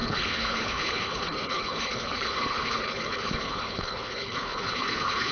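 Motorcycle under way: a steady mix of engine hum and wind and road noise, with a few faint clicks.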